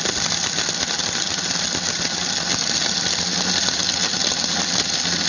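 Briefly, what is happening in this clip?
Electric mixer grinder running, its blades whirring through roasted whole spices to grind them to powder.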